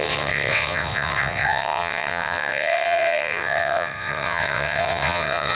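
Footsteps of a marching column on the road, with several voices shouting and calling over them, including one long rising-and-falling shout in the middle.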